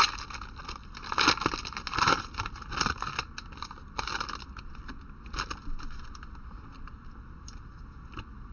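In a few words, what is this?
card pack wrapper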